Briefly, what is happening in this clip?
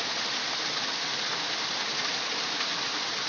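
Steady, hissy rush of a small waterfall spilling over a weir into a rocky stream.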